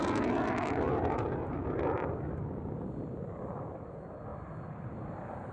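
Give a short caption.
F-22 Raptor's twin F119 turbofan jet engines heard in a flyby.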